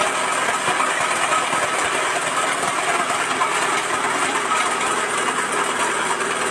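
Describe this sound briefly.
Areca nut cracking machine running, driven by a small stationary petrol engine.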